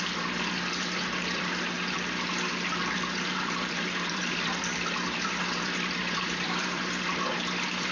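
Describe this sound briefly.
Aquarium water bubbling and trickling steadily, with a constant low hum from the tank's pump.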